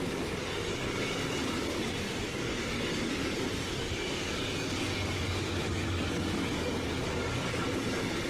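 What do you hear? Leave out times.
A long container freight train hauled by an electric locomotive passing close by.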